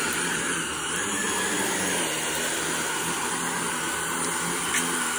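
Shark upright vacuum cleaner running steadily with a constant motor hum as it is pushed over an area rug, sucking diatomaceous earth powder out of the pile.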